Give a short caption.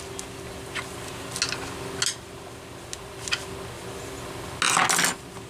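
Screwdriver and fingers clicking and tapping against a Homelite 330 chainsaw's plastic housing while working a pulled-out anti-vibration rubber mount back into place.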